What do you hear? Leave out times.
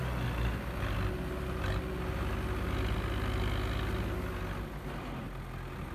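Belarus MTZ tractor diesel engines running hard under load, pulling through deep mud.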